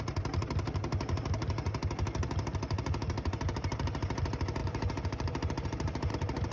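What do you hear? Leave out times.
Field Marshall Series 3A tractor's single-cylinder two-stroke diesel engine running under load with a rapid, regular thumping exhaust beat as it drags a log across dirt.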